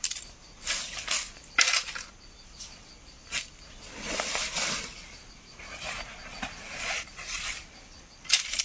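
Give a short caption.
Machete blade knocking on bamboo against a wooden log.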